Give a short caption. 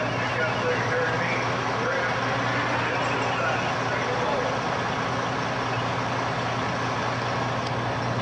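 Fire apparatus engines running steadily at a fire scene.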